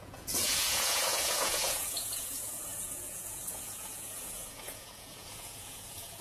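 Raw potato wedges dropped into hot corn oil for deep-frying: a sudden loud sizzle about half a second in that eases after a couple of seconds into a steady frying sizzle.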